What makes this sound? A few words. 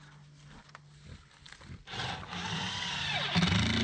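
skid steer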